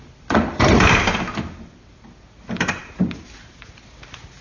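Ford Mustang car door being worked: a loud cluster of latch and door clunks about half a second in, then a second, smaller set of clunks with a dull thud around two and a half seconds in.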